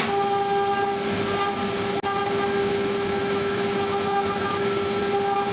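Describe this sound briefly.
CNC router spindle running with a steady whine while a V-bit engraves letters into an oak block.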